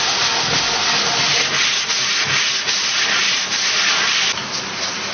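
Hand sanding of a bare wooden veneer cabinet top with an abrasive pad: a steady scratchy rasp of strokes that turns quieter about four and a half seconds in.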